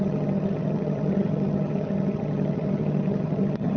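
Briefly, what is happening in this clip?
Vehicle engine idling with a steady hum, heard from inside the cabin.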